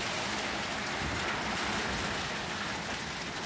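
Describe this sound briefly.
Heavy downpour: a steady, dense rush of rain that keeps up without a break.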